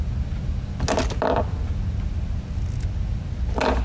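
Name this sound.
hand tools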